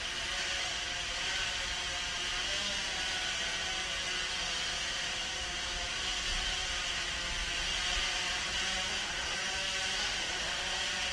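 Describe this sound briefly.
DJI Phantom 3 Professional quadcopter's four propellers giving a steady whirring buzz as it hovers and moves about. The tone wavers slightly in pitch as the motors adjust to hold the drone in place.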